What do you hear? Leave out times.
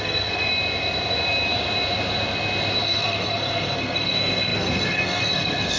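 WDP 4D diesel-electric locomotive, with an EMD 710-series two-stroke V16 engine, idling at the head of a standing passenger train.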